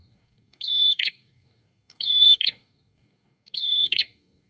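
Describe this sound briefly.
Red-headed prenjak singing.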